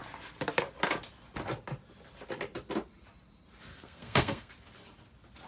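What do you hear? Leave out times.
Irregular clicks and knocks as someone moves about a sailboat's fiberglass cockpit.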